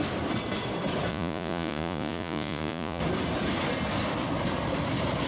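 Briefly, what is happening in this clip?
Freight train of railway tank wagons rolling past close by.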